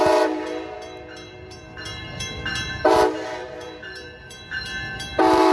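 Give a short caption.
Level-crossing warning bell dinging in a quick, even rhythm throughout. Over it, a Brightline Siemens Charger SCB-40 locomotive's horn sounds the grade-crossing signal as the train approaches the crossing: two long blasts, one short.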